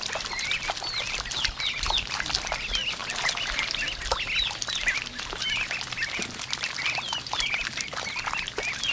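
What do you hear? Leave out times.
A flock of ducklings peeping nonstop, many short high calls overlapping one another.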